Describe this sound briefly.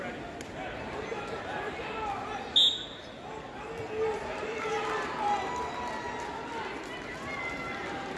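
Spectators' chatter and shouting in a large gymnasium during a wrestling match, many voices at once, with a few sharp thuds.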